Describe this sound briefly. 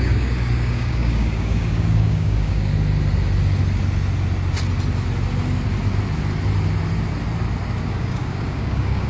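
Road traffic on a city street.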